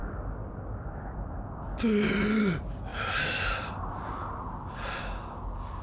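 A person gasps loudly with a short voiced cry about one and a half seconds in, then takes a long noisy breath followed by a few fainter breaths.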